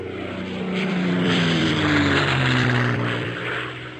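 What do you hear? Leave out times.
Propeller airplane flying past.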